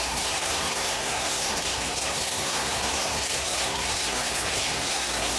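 Steady rain on a metal building's roof: a dense, even crackling hiss.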